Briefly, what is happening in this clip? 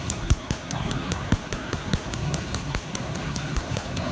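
Tattoo removal laser firing rapid pulses into skin, each pulse a sharp snap, over a steady low hum.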